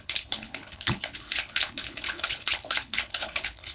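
Rapid, irregular clicking of a thin paintbrush stirring airbrush paint in a small plastic mixing cup, the brush tapping the cup's sides as the paint is mixed darker.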